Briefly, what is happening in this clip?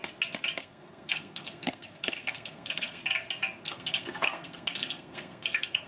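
Hot cooking oil sizzling with dense, irregular crackles and pops.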